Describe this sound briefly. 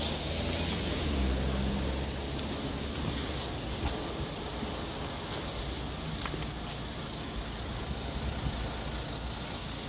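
Street traffic.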